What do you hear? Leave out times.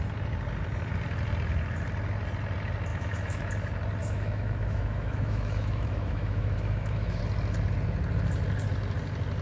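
An engine running steadily with a low, even drone, with faint scattered ticks above it.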